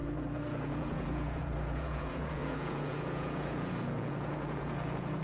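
Boeing Chinook tandem-rotor helicopter running, a steady dense rotor and engine noise with a low hum.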